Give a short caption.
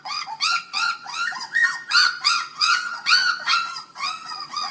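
Chinook puppies not yet three weeks old whining and yelping together, a busy chorus of short, high, arching cries at several pitches at once.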